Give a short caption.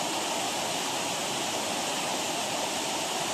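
Rocky river rapids: water rushing over and between boulders in a steady, unbroken rush.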